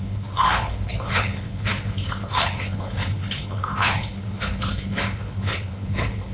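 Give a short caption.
Close-up wet mouth sounds of eating soft ripe fruit.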